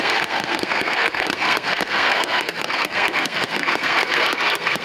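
Fireworks display at full intensity: dense, rapid crackling and bangs from many aerial shells bursting at once.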